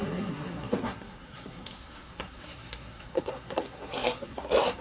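Plastic lid of a paper coffee cup being handled and fiddled with: scattered small clicks, taps and rubs that grow busier and louder in the last two seconds.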